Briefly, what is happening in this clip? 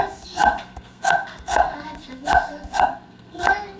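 Knife chopping on a cutting board.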